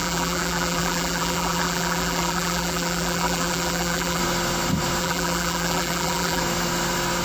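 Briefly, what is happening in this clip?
Fishing boat's engine idling: a steady, unchanging drone with a constant hum.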